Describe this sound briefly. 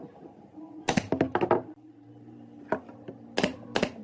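A run of sharp, irregular knocks and taps of workshop work on wood, about a dozen, some loud.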